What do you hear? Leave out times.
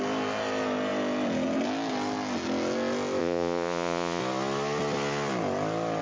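Lifted mud trucks on giant tires digging through mud pits, their engines revving hard, the pitch climbing and dropping again and again as the drivers work the throttle.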